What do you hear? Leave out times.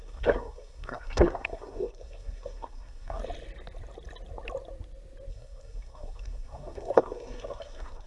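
Underwater sound picked up by a camera just plunged into the sea.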